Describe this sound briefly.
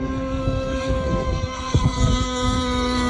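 Two-stroke gas engine of a Bonzi Sports 47 Skater RC catamaran running flat out across the water.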